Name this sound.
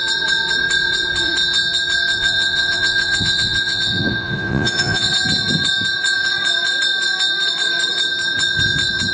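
temple bell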